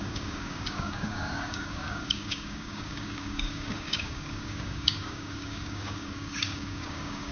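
Chopsticks and spoons clicking and tapping against bowls and plates during a meal, in scattered irregular clinks over a steady low hum.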